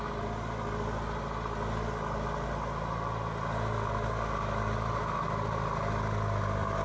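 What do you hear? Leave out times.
Kubota M7508 tractor's turbodiesel engine working under load while pulling a disc plough, running with a steady note and a turbo whistle.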